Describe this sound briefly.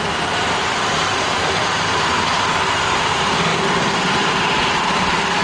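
An iRobot Roomba Discovery robot vacuum running across a bare hardwood floor: a steady whirring of its vacuum motor and brushes, with a few constant high tones over it.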